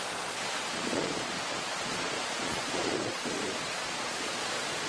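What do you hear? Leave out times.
Tall waterfall plunging into a rocky gorge: a steady, loud rush of falling water.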